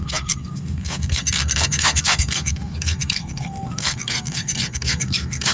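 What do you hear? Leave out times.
Trigger spray bottle misting water onto a potted cutting: rapid, short squirts in three runs, quiet and hissy.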